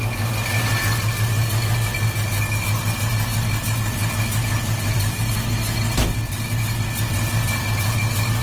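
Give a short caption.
1972 Chevrolet pickup truck's engine idling steadily through its dual exhaust.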